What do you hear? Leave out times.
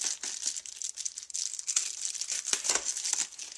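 Reflectix foil bubble insulation crinkling and tearing as a section is cut out with a knife and pulled away.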